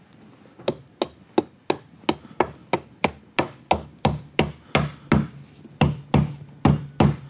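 White rubber mallet tapping the top piece of a wooden lamp base down onto glued dowels, seating the joint: a steady run of about twenty short knocks, roughly three a second, starting about a second in.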